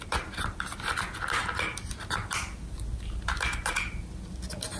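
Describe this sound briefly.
Close-up handling of a cardboard-boxed eyeshadow palette and small plastic objects. There are scattered fingernail taps and clicks, and short scratchy scrapes as eyeshadow is dug from the palette pans with a small tool.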